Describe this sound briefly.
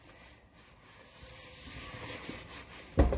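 Kitchen handling sounds.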